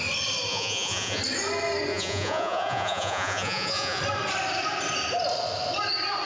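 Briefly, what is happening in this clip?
A basketball being dribbled on a hardwood gym floor during live play, with players' voices and calls echoing around the large gym.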